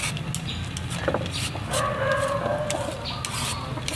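A hen calling for about a second midway, over quick scraping strokes of a julienne peeler shredding a raw carrot.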